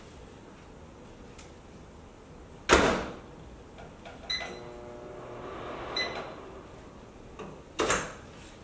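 Whirlpool over-the-range microwave oven in use: the door shuts with a thump about two and a half seconds in, then two short keypad beeps and a brief low hum, and another thump near the end.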